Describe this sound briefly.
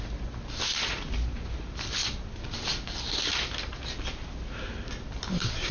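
Pages of a small paperback prayer book being leafed through.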